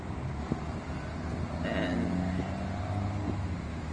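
Car engine running nearby, a steady low hum, with a brief higher-pitched sound about halfway through.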